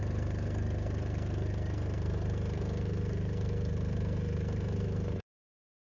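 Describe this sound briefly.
A houseboat's engine running steadily under way.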